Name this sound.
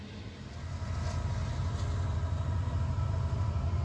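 freight train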